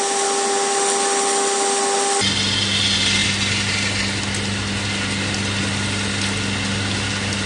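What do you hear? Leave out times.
Wood lathe running with a steady motor hum while a hand-held turning chisel scrapes and cuts the spinning wooden pestle blank.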